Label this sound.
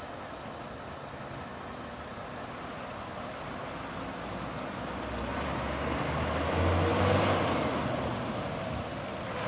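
truck engine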